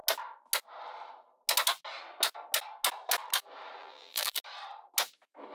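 Small magnetic balls snapping together in sharp clicks, about fifteen in all, irregularly spaced and some in quick runs of two or three, with a softer rustle of the balls being handled between the clicks.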